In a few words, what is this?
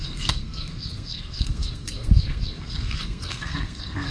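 chirping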